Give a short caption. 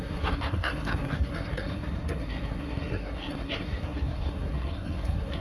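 Dog panting, with scattered small clicks and mouth noises.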